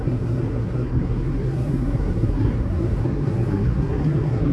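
Semi-truck's diesel engine running, heard from inside the cab as a steady low rumble; its pitch climbs a little about three and a half seconds in as the truck pulls through the right turn.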